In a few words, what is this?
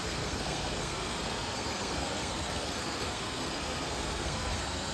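river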